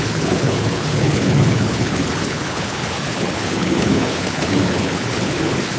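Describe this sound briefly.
Steady rain falling.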